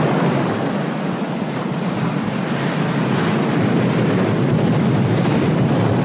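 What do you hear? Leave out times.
Surf-like rushing noise washing in and out in two slow swells, with no steady engine note under it.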